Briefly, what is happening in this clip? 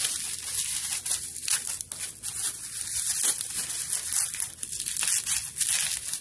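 Plastic bubble wrap crinkling and crackling as it is handled and unrolled from around a wristwatch, in many irregular sharp crackles.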